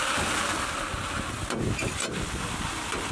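Kubota DC-70 rice combine harvester running steadily while grain pours from its outlet into a sack, with three sharp clicks or knocks in the second half.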